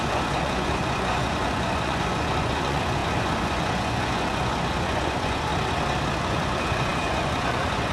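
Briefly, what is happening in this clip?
Busy city street traffic: trucks, buses and cars running in steady traffic.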